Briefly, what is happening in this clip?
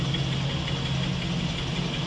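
1969 Chevrolet Camaro SS 396 clone's V8 engine idling steadily.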